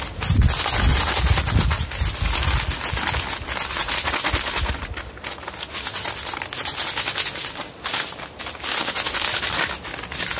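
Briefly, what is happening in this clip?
Plastic breadcrumb packet crinkling as it is shaken and rubbed to coat the fish pieces inside with crumbs.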